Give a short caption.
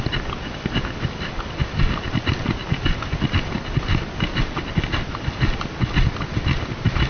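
A horse's hooves striking a rocky dirt trail at a walk.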